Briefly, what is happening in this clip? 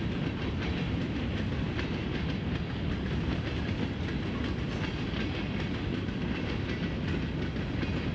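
Freight train of covered hopper cars rolling steadily past, a continuous rumble of steel wheels on rail with light clickety-clack.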